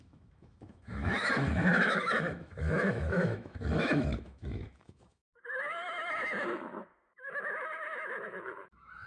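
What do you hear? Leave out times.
Horses neighing and whinnying in a long string of separate calls with short pauses between them.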